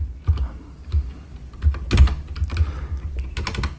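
Typing on a computer keyboard: scattered keystrokes at an uneven pace, each a click with a low thud, the loudest about halfway through.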